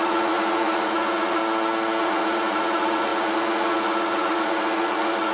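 Suzuki GSF400 inline-four motorcycle engine in a Kawasaki Mule side-by-side, held at high revs: one steady, high-pitched engine note that neither rises nor falls.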